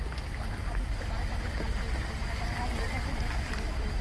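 Outdoor ambience: a steady low rumble of wind on the microphone, with faint distant voices.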